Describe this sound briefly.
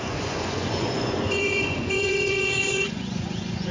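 Road vehicle horns honking over steady traffic noise.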